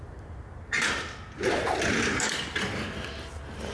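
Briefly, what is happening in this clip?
A trailer-mounted trebuchet with a weight-plate counterweight firing.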